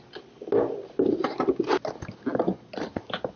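Plastic headlight housing being handled and fitted together: scattered small clicks, crackles and scrapes of plastic, the loudest about half a second in.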